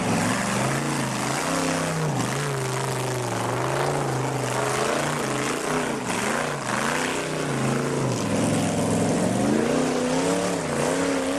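Off-road tube-chassis buggy's engine revving loudly under load as it climbs a steep dirt hill, the pitch rising and falling again and again.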